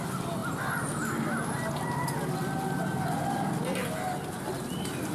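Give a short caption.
Several birds calling in hillside forest.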